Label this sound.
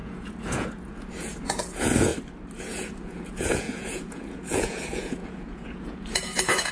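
slurping noodles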